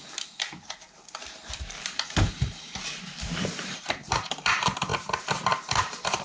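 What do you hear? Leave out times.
Screwdriver turning cross-head screws out of a VW T4 door mirror housing, with many irregular clicks, taps and plastic knocks as the screwdriver and housing parts are handled.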